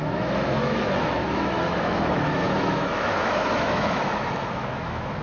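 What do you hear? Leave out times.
Jeep Grand Cherokee Trackhawk's supercharged 6.2-litre V8 accelerating hard, its note rising.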